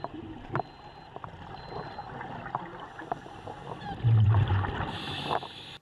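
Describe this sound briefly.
Underwater sound of a scuba diver breathing out through the regulator.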